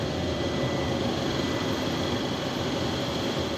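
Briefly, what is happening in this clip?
Steady industrial machinery noise: a constant drone with several held tones running through it, unchanging throughout.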